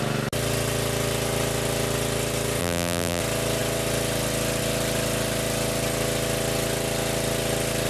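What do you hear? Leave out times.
A water pump's engine running steadily with a constant droning hum.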